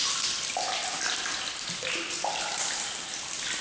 Differdange, Luxembourg - Soft rain
A soft rain in an underground mine. This is a quiet ambience.